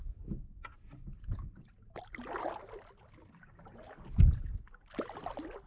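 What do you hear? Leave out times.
Canoe being paddled: irregular swishes and sloshes of the paddle and of water against the hull.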